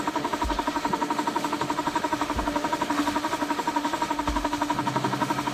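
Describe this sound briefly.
Added soundtrack over the footage.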